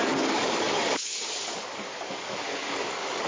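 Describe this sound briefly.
Electric multiple-unit local train rolling past close by, its wheels clattering over the rails.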